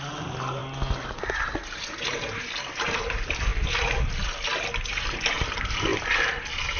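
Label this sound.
hand milking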